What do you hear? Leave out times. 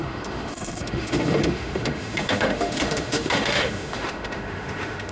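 Coins clinking and jingling in several short clusters as change is collected from a vending machine's coin return.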